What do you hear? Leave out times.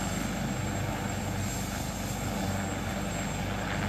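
New Jersey State Police NorthSTAR medical helicopter, a twin-turbine AgustaWestland AW139, running on the ground with its rotors turning. A steady rotor and engine drone carries a thin, high turbine whine on top.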